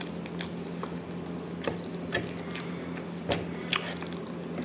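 Close mouth sounds of a person chewing a mouthful of rice and smashed fried tempe: faint, with a few soft wet smacks and clicks, the clearest a little past the middle.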